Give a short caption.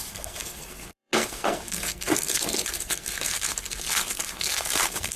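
Foil wrapper of a Panini Clear Vision basketball card pack crinkling as it is handled and torn open.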